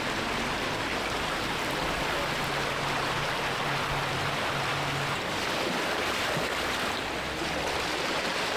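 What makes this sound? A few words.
water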